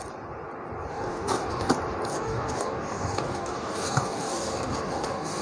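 A knife slitting packing tape and cardboard on a parcel box, a steady scraping and rasping with scattered small clicks and crackles as the flaps are cut and pulled open.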